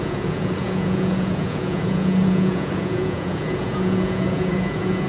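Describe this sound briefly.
Southern Class 377 electric multiple unit pulling out of the platform.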